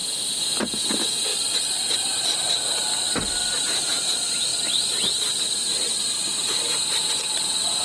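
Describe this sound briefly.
Steady, loud chorus of insects, with a few sharp clicks scattered through it.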